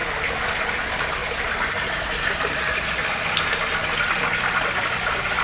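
A small stream of water pouring into a pond, a steady, faint splashing.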